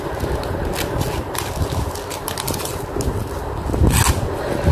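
Ribbon rustling and crinkling in the fingers as its strands are twisted and tucked into a rose, with scattered small clicks and a louder rustle about three and a half seconds in.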